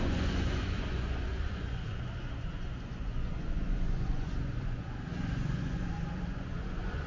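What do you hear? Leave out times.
Street traffic noise: a steady low rumble of car and motorcycle engines.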